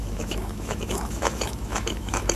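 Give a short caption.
A mouthful of sushi roll being chewed close to the microphone, heard as many small, irregular mouth clicks and smacks.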